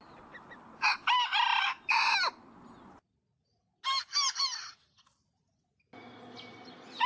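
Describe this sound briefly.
Roosters crowing one after another, about eight crows from several different birds, each a drawn-out cock-a-doodle-doo. Some crows cut off suddenly between them.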